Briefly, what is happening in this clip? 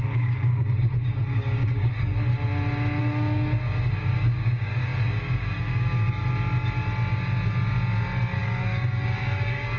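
Kia Picanto race car's engine driven hard on track.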